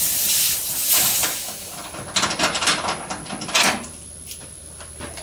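Refrigerant hissing out as the gauge manifold hose is unscrewed from a mini split's service port: a loud hiss for about a second and a half, then a run of small clicks and taps from the hose fitting, with a sharper click about three and a half seconds in.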